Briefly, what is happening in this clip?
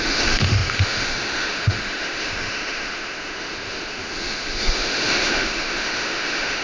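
Heavy whitewater rapids rushing steadily around a kayak running them.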